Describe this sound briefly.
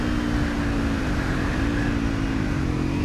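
On-board sound of a Honda CRF250M supermoto's single-cylinder engine with wind rushing over the microphone.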